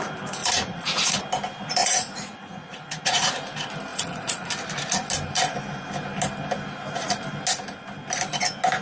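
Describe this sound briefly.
Freshly 3D-printed plastic parts being pried and snapped off a 3D printer's build plate.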